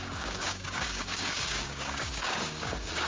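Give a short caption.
Bubble wrap being pulled and crumpled off a cardboard box: loud, irregular plastic crinkling and rustling.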